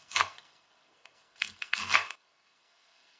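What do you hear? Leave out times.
Kitchen knife slicing kernels off upright sweet corn cobs on a wooden cutting board.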